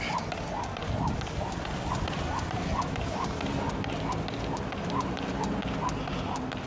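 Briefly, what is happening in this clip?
Jump rope skipping on a concrete court.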